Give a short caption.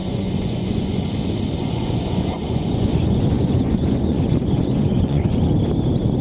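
Wind rushing over the microphone and tyre roar from a Nissan GT-R driving at speed, heard from a camera mounted low on the outside of the car.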